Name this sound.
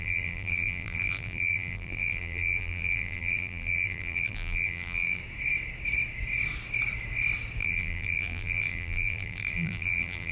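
cricket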